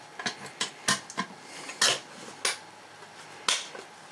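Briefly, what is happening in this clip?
Metal parts of a 1932 Rolleiflex Old Standard twin-lens reflex camera being handled: about nine sharp, irregular clicks and knocks as the empty film spool is set into the top of the camera and the detached back is handled.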